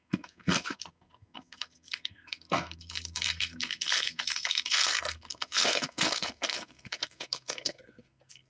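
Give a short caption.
Cardboard box of 2014 Inception football cards being handled and opened by hand: irregular tearing, rustling and scraping, with light knocks of cardboard.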